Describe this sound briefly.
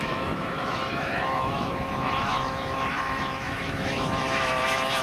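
The 3W 75cc two-stroke petrol engine of a large-scale RC Spitfire in flight, running steadily with propeller drone.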